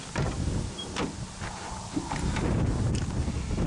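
The rear door latch of a 2008 Ford E350 van releases with a sharp clack as the handle is pulled, then there is a second clunk about a second later as the door opens. Rustling and knocking handling noise follow.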